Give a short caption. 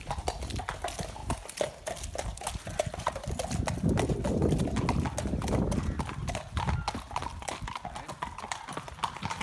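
Racehorse's hooves trotting on hard ground, a steady clip-clop that grows louder and fainter at times. This is a trot-up, the horse led up and down so its gait can be checked for soundness.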